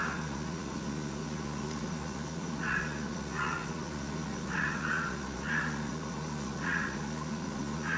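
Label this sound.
animal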